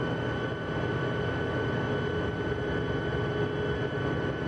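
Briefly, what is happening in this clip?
Machinery of a DeLaval rotary milking carousel running: a steady mechanical drone with a few held humming tones over it, unchanging throughout.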